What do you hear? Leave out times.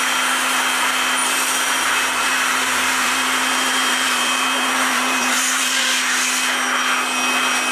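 Electric handheld air blower running steadily, blowing leftover toner out of a laser printer toner cartridge's waste-toner hopper.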